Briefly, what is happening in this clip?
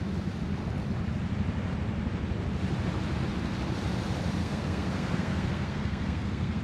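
Wind rumbling on the microphone.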